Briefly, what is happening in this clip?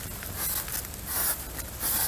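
Bare feet stepping and scuffing over dry, cracked mud and dry grass stems.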